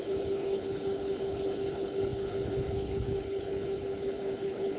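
A distant motor's steady hum: one even tone over a low rumble.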